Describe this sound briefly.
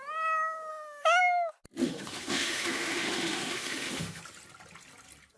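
A cat meowing: a long meow.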